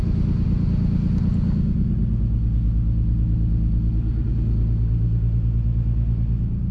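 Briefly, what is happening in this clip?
Nissan RB26DETT twin-turbo straight-six of an R32 Skyline GTR idling with a steady low rumble.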